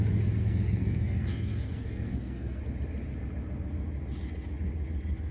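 Diesel locomotive engines of Pan Am Railways EMD SD40-type units rumbling low and steady as the freight train rolls slowly past, coming to a stop. A brief loud burst of high noise about one and a half seconds in.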